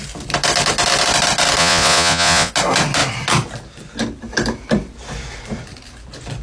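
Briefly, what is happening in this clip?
Tongue-and-groove pliers gripping and twisting an old washing-machine supply fitting off a copper pipe: repeated sharp metal clicks and knocks.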